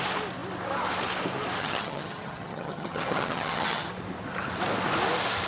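A small boat's motor running with a steady low hum, under wind buffeting the microphone and water washing against the hull.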